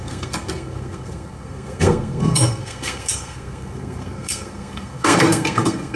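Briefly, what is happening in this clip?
Metal clinking and clicking as a steel battery hold-down bracket, anchor bolts, nuts and washers are handled and fitted in a sheet-metal battery box. The clinks come in scattered clusters.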